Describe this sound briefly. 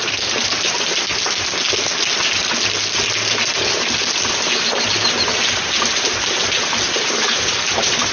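Heavy rain falling steadily.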